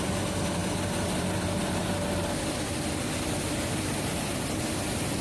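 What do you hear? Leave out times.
Rice crispy snack extrusion production line running.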